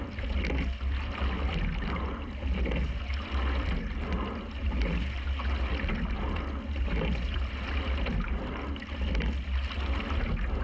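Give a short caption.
Quad sculling boat under way.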